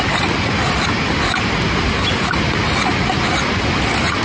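Crooked knife paring shavings off an old-growth redwood blank in short scraping cuts, about one a second. Underneath is the steady rush of a snowmelt-swollen creek.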